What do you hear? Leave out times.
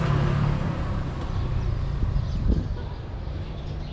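Outdoor street noise.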